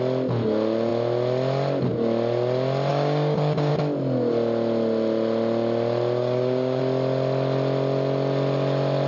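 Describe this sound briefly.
Mercury Sable wagon's engine held at high revs in a stationary front-wheel-drive burnout, its front tire spinning on the spot.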